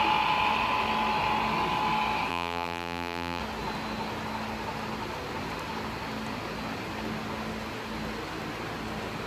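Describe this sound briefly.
Multi-tone horn of a sound-equipped HO scale model locomotive, blown as two long blasts, a short one and a long one, the grade-crossing pattern. After the horn stops, a steady low hum carries on.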